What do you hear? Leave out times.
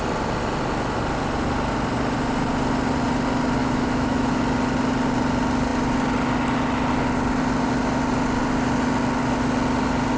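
Sprinter diesel multiple unit standing at the platform with its engines idling: a steady hum with a constant tone.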